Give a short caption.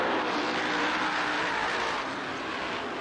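A pack of winged dirt-track sprint cars' V8 engines racing at full throttle, taking the green flag.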